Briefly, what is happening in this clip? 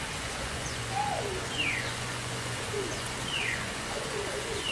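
Small birds chirping in short, falling notes over a steady hiss of running water.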